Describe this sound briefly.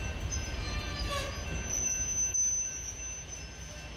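Freight train boxcars rolling past close by, with a steady low rumble of the cars on the rails.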